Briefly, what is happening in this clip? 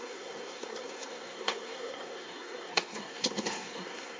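Induction cooktop humming with a steady tone under a pot of boiling soup, with scattered small ticks and clicks from the bubbling broth and pot.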